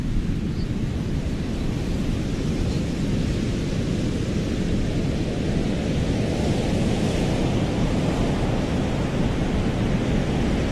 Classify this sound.
Soundscapes > Nature